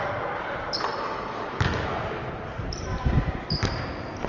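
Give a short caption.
A basketball bouncing on the court at irregular intervals during play, with short, high sneaker squeaks in between.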